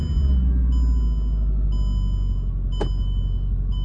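Mercedes E55 AMG's supercharged 5.4-litre M113K V8 idling just after start-up, its revs easing down in the first second. A car warning chime beeps about once a second over it, with a single click about three seconds in.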